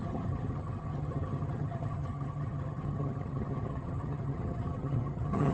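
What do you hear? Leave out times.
Boat engine idling with a steady low hum.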